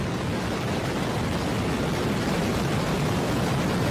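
Terran 1 rocket's first-stage engines, nine Aeon 1 methane-oxygen engines, firing at liftoff as the booster climbs off the pad: a steady roar of exhaust noise that grows slightly louder.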